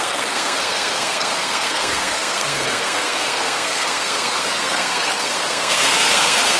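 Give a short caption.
Stream water rushing and splashing over rock ledges in small cascades.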